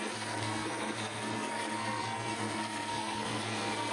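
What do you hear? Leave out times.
Steady drone of textile-mill machinery, a long row of yarn-winding machines running.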